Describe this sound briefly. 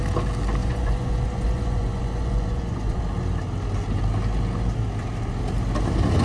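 Heavy diesel earthmoving machinery running, with the engine sound swelling and easing and scattered clanks and knocks of stone and steel.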